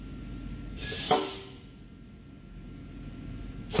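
Pneumatic bag agitators on a bulk bag unloader's support dish cycling: a sharp knock and a short hiss of compressed air, twice, about a second in and again near the end, as the agitator strokes and lifts or drops the neoprene skirt.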